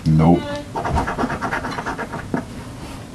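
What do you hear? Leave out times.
A coin scraping the latex coating off a scratch-off lottery ticket in a run of quick, faint strokes.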